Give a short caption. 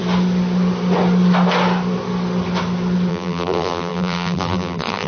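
Scattered metallic clicks and knocks from an electrician handling metal electrical conduit and a wall-mounted box.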